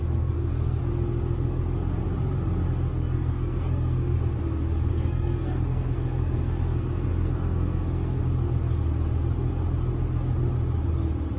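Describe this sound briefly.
Steady low rumble of a New Flyer Xcelsior XDE60 diesel-electric hybrid articulated bus, with its Cummins ISL9 diesel engine and Allison H 50 EP hybrid drive, heard from inside the passenger cabin while it runs.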